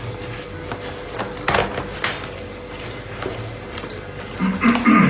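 A wooden masher working soft mashed potatoes in a plastic bowl: quiet squishing and pressing, with one sharp knock against the bowl about one and a half seconds in. Near the end comes a short sigh-like vocal sound that falls in pitch.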